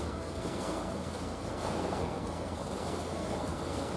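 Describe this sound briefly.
Heavy rain hammering on a moving car's roof and windshield, heard from inside the cabin over steady tyre and road noise.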